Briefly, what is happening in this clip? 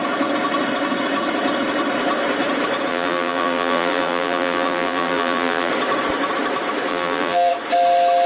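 7¼-inch gauge miniature live steam locomotive running on test with its wheels off the rails: a fast, steady chuffing and clatter from its cylinders and motion, with hiss.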